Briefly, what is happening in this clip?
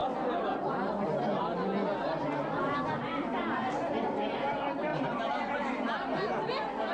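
Crowd chatter: many people talking at once, their voices overlapping with no single speaker standing out.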